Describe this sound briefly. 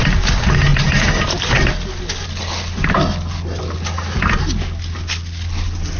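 Mountain e-bike rattling and knocking as it rides over a rough, leaf-covered dirt trail, over a steady low rumble.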